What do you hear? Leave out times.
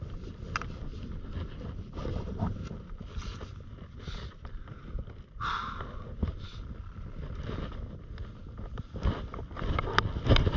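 Skis scraping and sliding over packed, lumpy snow, with wind buffeting the microphone as a low rumble.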